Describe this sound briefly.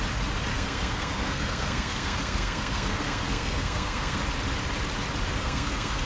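Steady water hiss.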